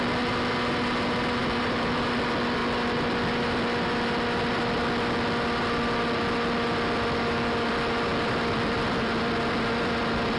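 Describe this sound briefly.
Motorcycle engine running at a steady cruising speed, its hum holding one even pitch throughout, under constant wind and road noise.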